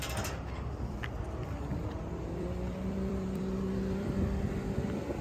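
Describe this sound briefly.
A motor vehicle engine running.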